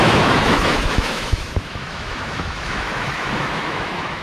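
Small waves breaking and washing up the sand at the shoreline. The wash is loudest for the first second or so, then eases to a softer, steady wash, with wind on the microphone and a few brief low bumps.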